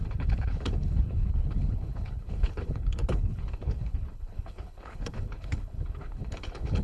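Wind buffeting the microphone on the deck of a sailing schooner, with irregular clicks and taps from the rigging and sails working. The wind rumble eases a little partway through.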